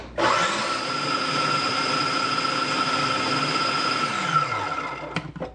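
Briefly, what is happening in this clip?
Small countertop food processor blending a thick cottage-cheese, peanut butter and cocoa batter.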